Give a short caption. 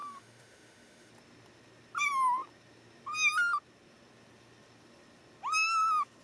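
Tuxedo kitten meowing as it is picked up.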